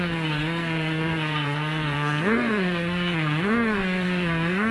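Two-stroke chainsaw running at high revs while ripping a log lengthwise in a rail-guided chainsaw mill. Its pitch holds steady at first, then dips and recovers three times in the second half as the chain works through the cut.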